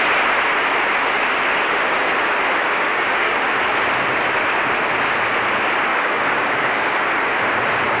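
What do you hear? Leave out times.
Audience applauding, loud and steady, at the close of a speech.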